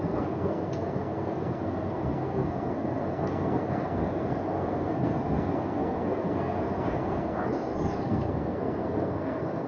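Interior running noise of a Blackpool Flexity 2 tram on street track: a steady rumble of motors and wheels on rail. A short, high, falling squeal is heard about seven and a half seconds in.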